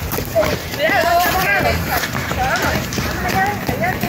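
Children's voices calling and chattering, loudest about a second in, with scattered light taps.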